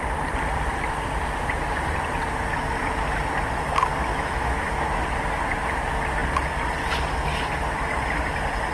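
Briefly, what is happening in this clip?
Steady low rumble of wind and water against a camera mounted on an inflatable boat, with a faint steady hum and a few faint ticks.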